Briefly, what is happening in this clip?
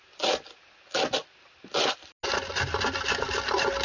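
Knife chopping fresh coriander and leek greens on a wooden board: single sharp chops at uneven intervals.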